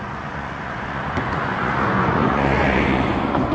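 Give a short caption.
A car passing on the road.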